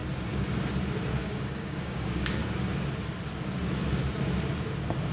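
Steady low background hum with a single faint click about two seconds in.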